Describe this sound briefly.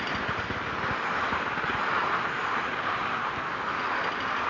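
Skis sliding over the packed, groomed snow of a platter-lift track while being towed uphill: a steady scraping hiss.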